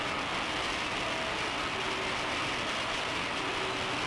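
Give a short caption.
Flour-coated peanuts rolling and rattling in the swinging trays of a peanut swing oven roaster, a steady, dense patter.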